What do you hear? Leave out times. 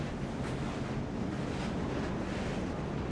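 Steady rushing of surf and wind carrying into a rock tunnel.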